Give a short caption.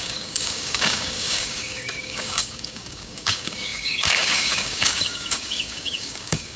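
Large Leuku-type knife blade chopping into a thin birch sapling: a series of sharp woody chops at uneven spacing.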